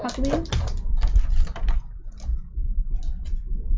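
Pokémon trading cards and clear plastic packaging being handled: a run of quick, small clicks and rustles as cards are flipped through by hand.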